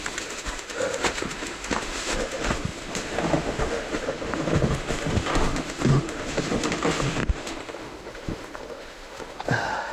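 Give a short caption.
Rigid fat bike on a rocky trail: gravel and rocks crunching and clattering under the tyres.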